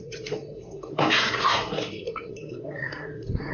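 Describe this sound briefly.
A spoon stirring thick, wet sambar rice in a pot: a few soft squelches.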